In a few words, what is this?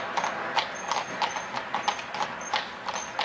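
horse hooves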